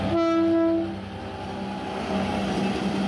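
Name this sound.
train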